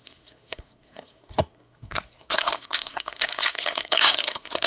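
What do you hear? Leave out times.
Light clicks and taps of trading cards being handled and flipped through.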